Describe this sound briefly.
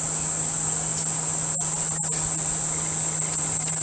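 Steady high-pitched drone of a summer insect chorus.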